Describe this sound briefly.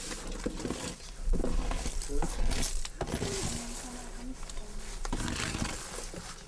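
Metal fire rake scraping and clinking over glowing embers and ash on the floor of a clay bread oven, in irregular strokes. Coals are dragged about, with sharp clinks among softer scrapes.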